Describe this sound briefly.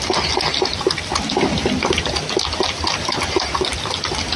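A fox lapping and chewing raw egg from a small bowl.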